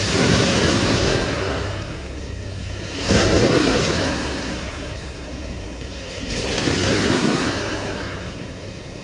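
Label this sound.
noise swells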